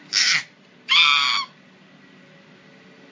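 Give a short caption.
A baby's high-pitched squeals.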